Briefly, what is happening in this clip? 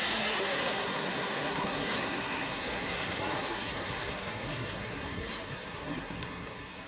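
Intermodal container freight train rolling past: the steady rumble of steel wheels on rail, with thin wavering wheel squeal and light clacking over rail joints.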